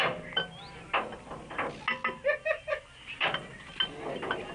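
Steel box spanner and long tommy bar on a truck's wheel nuts, giving several sharp metal clanks and clinks at irregular intervals as the bar is fitted and worked to loosen the nuts.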